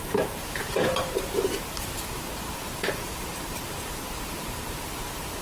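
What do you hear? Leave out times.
Tableware clinking and knocking as a plate is picked up: a few sharp knocks.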